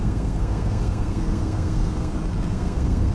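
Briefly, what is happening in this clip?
Steady low rumble of a car's engine and tyres heard from inside the cabin while driving slowly on a snow-covered street.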